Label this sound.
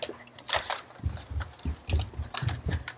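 handling noise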